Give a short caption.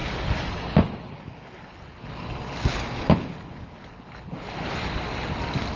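Distant aerial fireworks bursting: a few sharp booms.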